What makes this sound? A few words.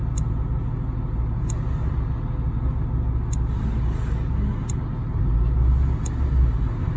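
machine hum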